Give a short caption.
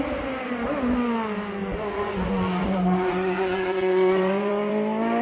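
A racing car's engine accelerating hard up the hill, its note climbing in pitch and growing louder through the gears.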